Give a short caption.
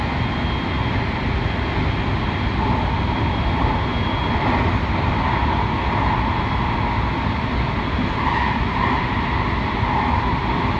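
Electric multiple-unit passenger train running at speed, heard from inside the front car: a steady rumble of wheels on rail with a faint high whine that slowly rises in pitch.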